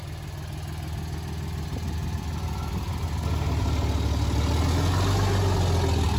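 Gasoline engine of a lifted pickup truck on large off-road tyres pulling away, a low rumble that swells about halfway through as it accelerates.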